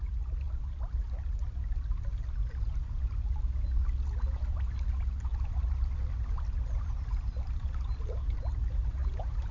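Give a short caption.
A small river running, with a steady trickling and gurgling of water over a low rumble.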